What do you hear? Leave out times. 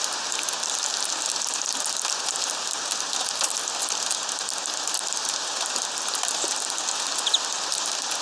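Steady rain pattering and dripping, with many small sharp drop clicks.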